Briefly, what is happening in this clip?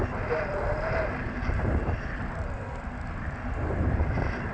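Wind buffeting the microphone of a camera carried in a weather balloon's payload box during the ascent, a steady low rumble.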